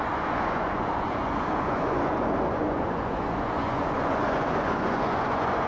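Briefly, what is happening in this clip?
Steady motorway traffic noise from passing lorries, vans and cars: tyre noise and diesel engines.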